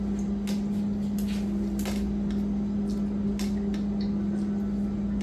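A spoon tapping and scraping in a small metal mesh strainer, a few sharp clicks spread over several seconds, over a steady low hum.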